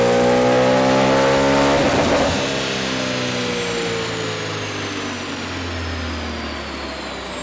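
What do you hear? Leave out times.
Supercharged BMW E92 M3 4.0-litre V8 on a chassis dyno, through an Akrapovic titanium exhaust: the engine winds down from one run.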